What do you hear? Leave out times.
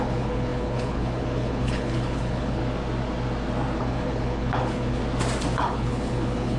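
A few light metallic clicks from a timing chain and its steel sprockets being slid by hand onto the cam and crank of a small-block Ford V8.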